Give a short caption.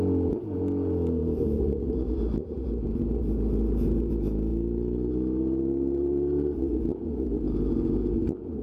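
Honda CB1000's inline-four engine pulling away hard.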